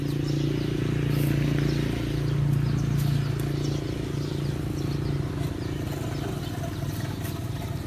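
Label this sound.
birds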